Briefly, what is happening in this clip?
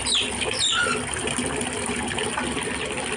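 Water gushing steadily from a hose into a plastic tub, filling it. A few short, sharp sounds from the chickens and ducks feeding around it stand out over the flow.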